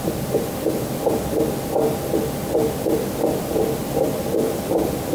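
A round-bottomed white sculpture rocking on a tabletop, pushed by a fingertip and knocking back down in an even rhythm of about three short, dull knocks a second.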